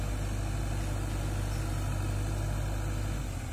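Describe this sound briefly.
JCB 3DX backhoe loader's four-cylinder diesel engine running steadily while the backhoe arm works.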